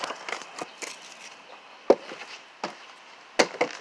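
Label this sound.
knocks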